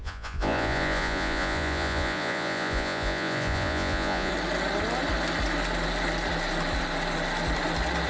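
Electric blender switching on about half a second in and running steadily at full speed, grinding chilies, shallots, garlic, candlenut and kencur into a spice paste. Before it starts, a fork clicks quickly against a bowl as an egg is beaten.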